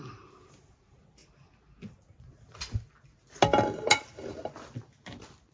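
A few scattered knocks and clinks of objects being handled. The loudest are a quick cluster about three and a half seconds in, one with a short ringing tone.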